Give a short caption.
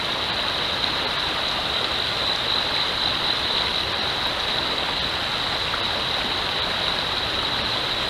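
Shallow river riffle rushing steadily over rocks, with a steady high-pitched whine running through it.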